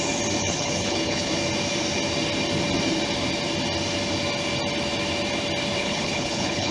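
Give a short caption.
Moving train heard from inside at the front window.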